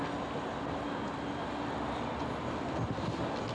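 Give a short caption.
Steady street traffic noise: an even rumble with a low, constant engine-like hum underneath and nothing standing out.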